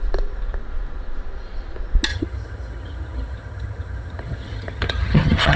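Handling noise from a handheld phone being moved about: a low steady rumble with a few light clicks and taps, the sharpest about one and a half seconds in.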